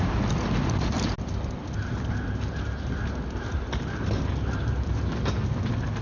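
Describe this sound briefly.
Footsteps and scattered clicks on a pavement sidewalk over a steady low rumble of street noise.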